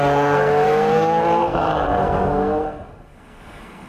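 1998 Porsche 911 Carrera (996) water-cooled 3.4-litre flat-six accelerating away: the engine note climbs, drops in pitch a little under halfway through, then fades out about three seconds in.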